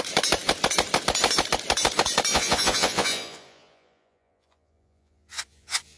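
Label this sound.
rifle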